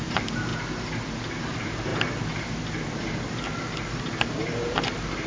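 A c.1855 French Vincent miniature mantel clock ticking as its pendulum swings. The ticks are faint, with a few standing out louder, over a low background hum.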